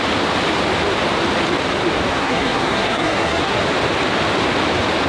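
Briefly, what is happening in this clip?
Water pouring through a dam's open gates and churning below it, a steady rushing noise.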